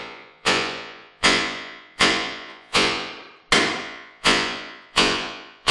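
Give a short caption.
Hammer blows on the front frame of a Nissan Altima while a frame-machine chain holds it under pull, tapping to help the bent rail move over.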